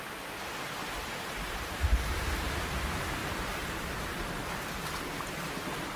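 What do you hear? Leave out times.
Steady ocean water noise, like surf.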